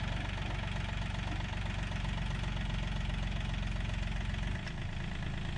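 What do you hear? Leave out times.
John Deere 5036 EN tractor's diesel engine running steadily under load as the tractor pulls a tillage implement through soil.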